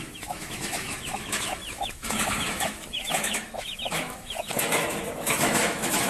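Birds calling in clusters of short, quick falling chirps, with a rushing noise in the last second or so.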